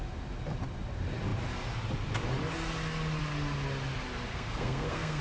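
A 2020 Acura RDX's 2.0-litre turbocharged four-cylinder revved in park: it idles, then climbs quickly to about 4,000 rpm about two and a half seconds in, holds, drops back and rises again near the end. It picks up without lag now that its failed direct-injection high-pressure fuel pump has been replaced.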